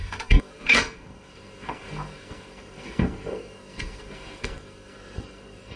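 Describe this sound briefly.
Bathroom door opening.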